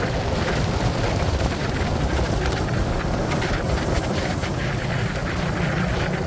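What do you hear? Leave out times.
A vehicle's steady running noise, heavy in the low end, with wind buffeting the microphone throughout.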